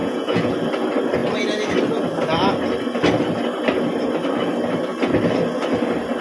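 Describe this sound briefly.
Machine tool running as a tool bar works in the bore of a gear blank held in a dividing-head chuck, cutting internal gear teeth, with repeated knocks over a steady mechanical noise. Voices talk in the background.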